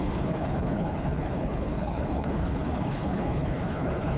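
Steady low rumble of the engines of a departing bulk carrier and its escorting harbour tug, with a faint steady hum over it and one brief tick about two and a half seconds in.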